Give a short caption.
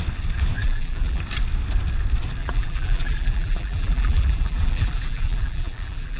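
Mountain bike rolling along a dry dirt singletrack: wind buffeting the action camera's microphone as a steady low rumble, with the hiss of tyres on the trail and scattered sharp clicks and rattles from the bike.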